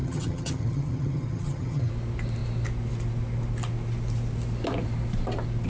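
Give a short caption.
Light handling noises at a desk: scattered soft clicks and rubbing.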